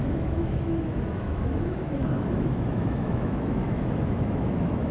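Steady low rumble of an underground railway station, with trains standing at the platforms.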